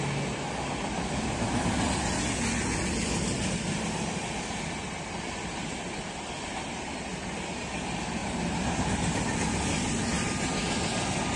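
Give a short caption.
Express passenger train passing through a station at speed. Birds chirp over a quiet, growing rumble.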